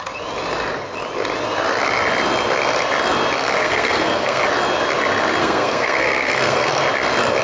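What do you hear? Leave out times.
A few light knocks.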